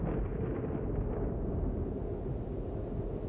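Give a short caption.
Stormy sea: heavy surf and wind.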